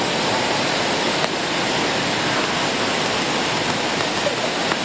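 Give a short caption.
Steady rushing and splashing of water in an indoor water park, a loud unbroken noise without a break.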